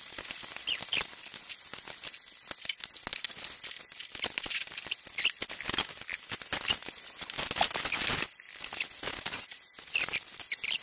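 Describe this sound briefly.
LEGO plastic bricks being handled: many light, irregular clicks and clatters as pieces are picked from the pile, pressed together and set down on a hard tabletop.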